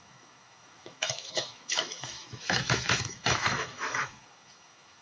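A small paper card or booklet handled by hand: a string of short rustles and sharp clicks over about three seconds, loudest a little past the middle.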